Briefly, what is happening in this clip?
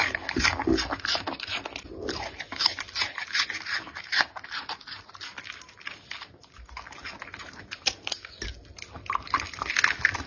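Border collie puppy eating close to the microphone.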